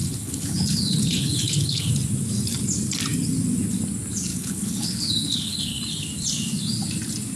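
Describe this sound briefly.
Birds chirping in short falling runs, with a few sharp clinks of steel tiffin tins as people eat by hand.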